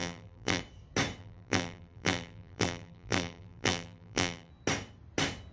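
Blacksmith's hand hammer striking a hot iron bar on an anvil in steady blows, about two a second, each with a short metallic ring. The blows are straightening a bend out of the bar.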